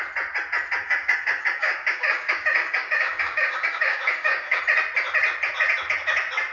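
Chukar partridge calling: a fast, unbroken run of harsh clucking notes, about seven a second.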